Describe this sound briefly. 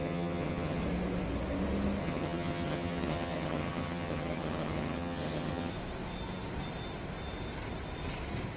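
Hong Kong double-decker tram running on its street tracks: a steady rumble of wheels on rail.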